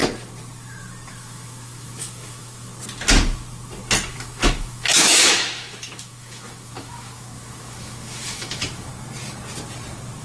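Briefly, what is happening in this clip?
A cordless, battery-powered Milwaukee 16-gauge finish nailer fires nails into window trim.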